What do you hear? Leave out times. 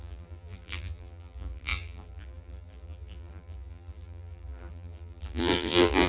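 A person eating Korean instant noodles close to the microphone: quiet chewing broken by loud slurps of noodles.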